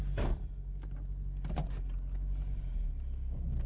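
A 1998 Chevrolet Corvette C5's LS1 V8 running steadily with a low drone. A sharp thump comes about half a second in, and a lighter knock near the two-second mark.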